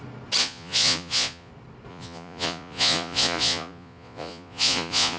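Cordless drill-driver spinning in short trigger bursts as it backs out three screws on an APC Smart-UPS rack unit: three clusters of brief whirring bursts, one for each screw.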